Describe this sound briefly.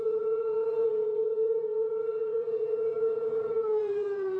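ACA P-10 single-tone rotating electromechanical siren sounding the attack (wail) signal.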